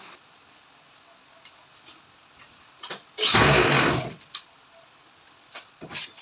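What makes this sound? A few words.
electric drill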